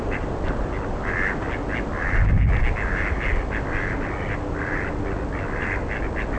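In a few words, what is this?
duck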